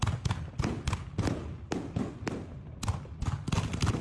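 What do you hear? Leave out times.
Fireworks going off in rapid succession: a dense, nearly unbroken run of bangs and crackles as shells are launched and burst overhead.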